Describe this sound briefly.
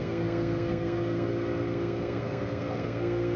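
Motorcycle engine running at a steady pace on the move, with a steady rush of wind and road noise over the mounted camera.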